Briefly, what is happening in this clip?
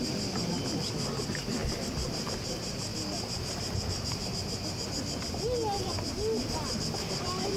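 Steady high-pitched insect chorus, trilling with a fast even pulse, over a faint low background murmur.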